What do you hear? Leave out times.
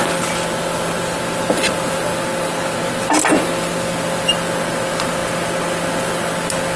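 A few scattered sharp clicks and knocks of hand tools handled on a workbench as the soldering iron is set aside and flush side cutters are brought to the board, over a steady electrical hum.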